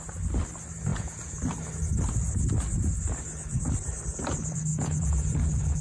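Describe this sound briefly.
Footsteps on a wooden plank boardwalk, an uneven run of dull knocks, over a steady high-pitched buzz of insects in the marsh.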